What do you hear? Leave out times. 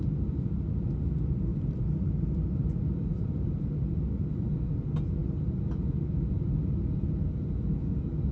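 Steady low rumble of an Airbus A319 taxiing on the ground with its jet engines at idle, heard from inside the passenger cabin.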